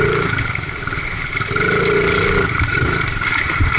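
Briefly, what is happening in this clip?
Small dirt bike engine running at low, fairly even throttle while riding a grassy yard and woods trail.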